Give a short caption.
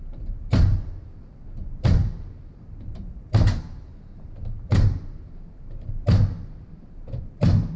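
Pneumatic nail gun firing nails through lap siding planks.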